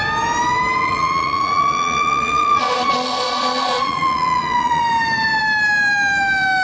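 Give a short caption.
Rosenbauer Commander tiller ladder truck responding with its siren winding up from low to a high held wail.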